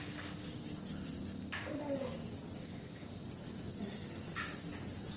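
Steady high-pitched trill of insects, unbroken throughout, with a few light clinks of a serving spoon on dishes.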